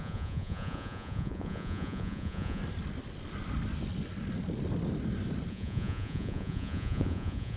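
Mountain bike riding over a rutted dirt trail, heard as a steady low rumble of tyre noise and wind buffeting the action camera's microphone.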